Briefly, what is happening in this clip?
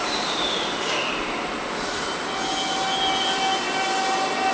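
Toei 5300 series subway train's GTO-thyristor VVVF inverter whining as the train starts off.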